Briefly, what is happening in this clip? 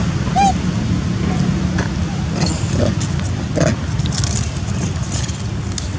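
Long-tailed macaques giving short calls.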